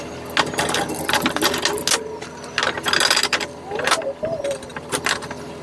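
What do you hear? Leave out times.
Hand tools working copper hydraulic tubing and brass fittings.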